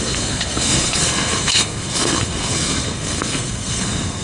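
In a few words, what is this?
rustling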